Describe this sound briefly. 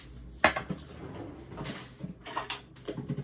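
Irregular clicks, taps and knocks of spice shakers and bottles being handled and shaken over a plastic bowl.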